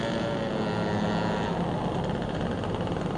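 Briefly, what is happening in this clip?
Straight-piped 21.2 cc Echo two-stroke weed-eater engine running at speed in a radio-controlled boat, its pitch wavering up and down.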